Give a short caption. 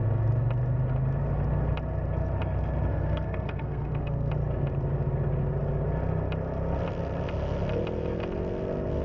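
Side-by-side UTV engine running under way, with tyres crunching over gravel and small stones ticking.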